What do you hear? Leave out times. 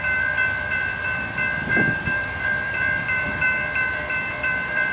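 Railroad grade crossing bell ringing in a quick, steady, even rhythm: the crossing signals are active, warning of an approaching train.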